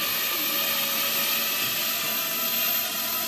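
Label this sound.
drone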